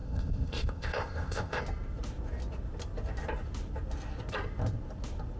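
Scattered light clicks and taps as the wiring of a 12-volt battery disconnect switch is reconnected by hand, about five of them a second or so apart, over a low steady rumble.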